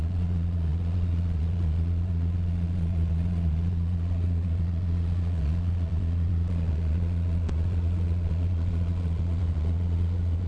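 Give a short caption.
Light aircraft's engine and propeller droning steadily in cruise, heard inside the cabin with a rushing noise over a deep hum.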